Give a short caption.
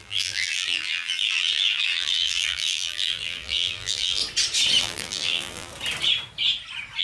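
A flock of budgerigars chattering and warbling continuously, many birds at once.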